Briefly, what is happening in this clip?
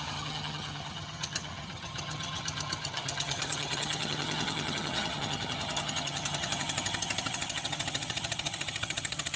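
Single-cylinder diesel engine of a walk-behind two-wheel tractor running under load while it pulls a disc plough through soil, with a loud, rapid, even exhaust beat.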